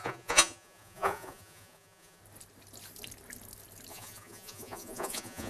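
A few light knocks in the first second or so, then water from a kitchen tap running faintly as hands are rinsed under it.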